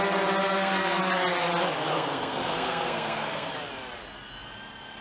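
DJI Phantom 3 Professional quadcopter's four propellers buzzing as it completes an automatic landing. After touchdown the motors spin down: from about two seconds in, the buzz falls in pitch and fades away.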